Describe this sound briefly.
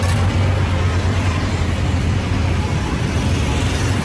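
Street ambience: a steady low rumble of passing traffic, with faint voices and small clicks in the background.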